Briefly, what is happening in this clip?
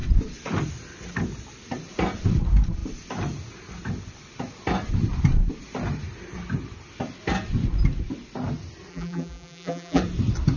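Automatic KN95 mask production line running: pneumatic cylinders and grippers clacking and knocking in quick irregular succession, with bursts of compressed-air hiss.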